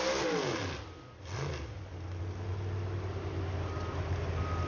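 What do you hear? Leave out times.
Naturally aspirated two-wheel-drive pulling truck engine idling.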